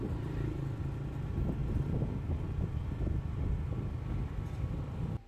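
A small motorbike engine running steadily, with road and wind noise, on a street. It cuts off suddenly about five seconds in.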